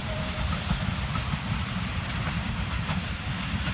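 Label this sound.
steam locomotive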